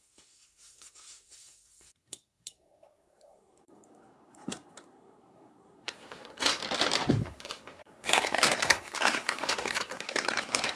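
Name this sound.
paper bag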